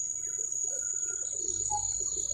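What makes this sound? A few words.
junglefowl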